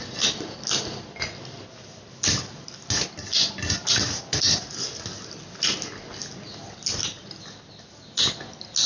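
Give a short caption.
Close-up eating by hand: crisp papad being bitten and chewed with many sharp crunches.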